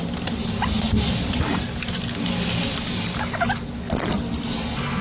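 Plastic clicks, knocks and short squeaks from the disc tray and loading mechanism of a 1988 Magnavox CDB582 CD player being handled and lifted out. There is a sharper knock about four seconds in.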